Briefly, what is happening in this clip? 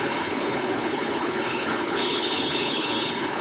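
Samosas deep-frying in a kadai of hot oil: a steady sizzle and bubbling over a continuous low rumble.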